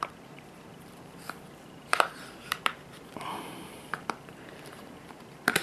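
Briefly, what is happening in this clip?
Plastic back cover of a Xiaomi Redmi Note smartphone being pried off by hand: a series of sharp clicks as its snap-in clips let go.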